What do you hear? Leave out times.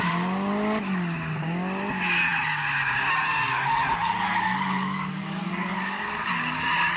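Car drifting in circles.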